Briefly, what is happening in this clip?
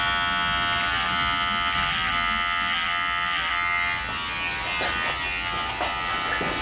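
Electric hair trimmer buzzing steadily as it edges the hairline, faint, with short ticks as the blade meets the hair.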